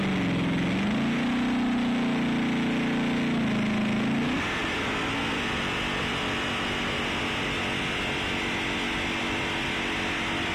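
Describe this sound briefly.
Lifted 1969–72 Chevrolet pickup's engine idling.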